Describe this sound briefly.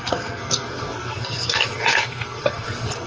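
A person chewing a gummy vitamin: a few short, soft wet mouth clicks and smacks.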